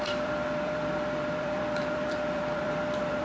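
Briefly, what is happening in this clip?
A carving knife paring chips from a wooden figure, heard as a few faint scattered clicks over a steady hum with a constant mid-pitched tone.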